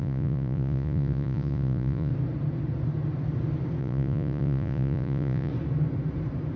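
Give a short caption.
Steady low rumble of a moving car's engine and tyres on the road.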